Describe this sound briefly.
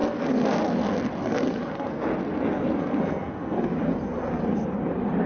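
Loud, steady roar of a Boeing EA-18G Growler's twin General Electric F414 turbofan jet engines as the jet flies overhead.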